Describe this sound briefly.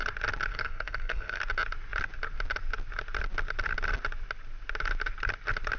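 Mountain bike ridden over a rough stony singletrack: continuous rattling and clatter of the bike over stones, with low wind rumble and a steady high buzz.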